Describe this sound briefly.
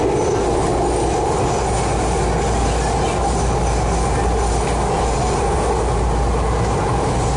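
MTR C-Train metro car running between stations, heard from inside the passenger cabin: a steady rumble and rolling noise from wheels on rail.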